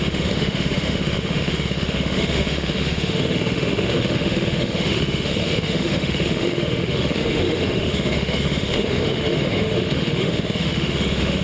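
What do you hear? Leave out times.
Mini sprint kart engine running steadily at low speed, heard close up from the cockpit.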